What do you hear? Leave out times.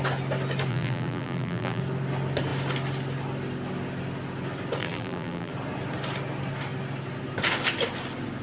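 Irregular slaps and thumps of fists hitting a small plastic punching bag hung on a rope, mostly in the first two thirds, over a steady low hum.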